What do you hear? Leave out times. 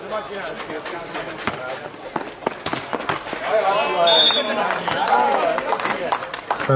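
Nohejbal rally on a clay court: the ball being kicked and bouncing, giving sharp knocks scattered through.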